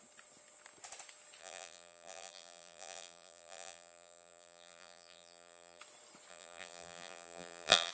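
Footsteps crunching on a dirt track, a steady walking pace of about three steps every two seconds for the first few seconds. Near the end comes a single sharp crack, the loudest sound.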